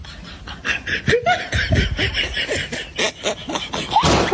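Human laughter in quick, repeated bursts, growing louder about a second in and peaking near the end.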